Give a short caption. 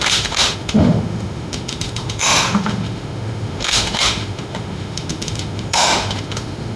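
Spring-powered Glock 18C replica gel-ball blaster with a metal slide being fired over and over.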